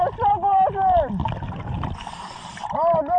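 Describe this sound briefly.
Scuba regulator breathing underwater.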